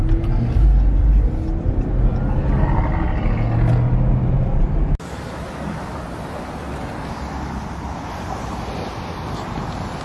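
Low, steady rumble of a car's engine and tyres heard from inside the cabin while driving. About four and a half seconds in it cuts off abruptly, leaving a steady hiss.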